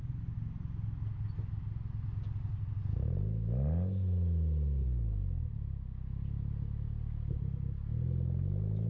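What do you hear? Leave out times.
2014 Nissan Juke Nismo RS's turbocharged 1.6-litre four-cylinder breathing through an Injen 3-inch SES exhaust. First it makes a full pull in sport mode heard from inside the cabin, the engine note climbing and falling back a couple of times.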